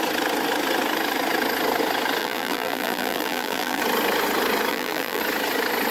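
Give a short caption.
Air ambulance helicopter coming in to land.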